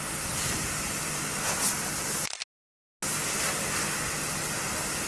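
Steady rushing hiss of fire hoses spraying water onto a burning straw pile, over a faint low steady hum. The sound cuts out to silence twice, briefly: at the start and about halfway through.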